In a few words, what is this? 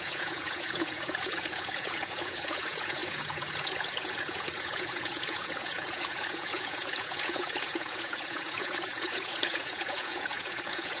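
hiss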